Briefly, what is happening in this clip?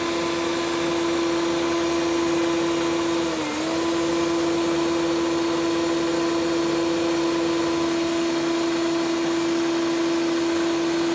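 DeWalt drill running steadily in reverse with a constant whine, spinning a zip tie in an Arctic Cat snowmobile speedometer's cable socket to wind the odometer back.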